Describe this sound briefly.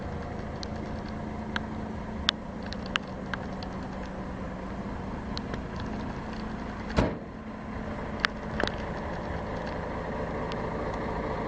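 M931A2 military semi tractor's six-cylinder Cummins diesel running steadily, with a few sharp clicks.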